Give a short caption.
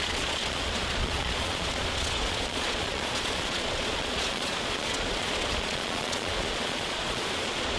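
Gas camping stove burner hissing steadily as it heats a pot of water.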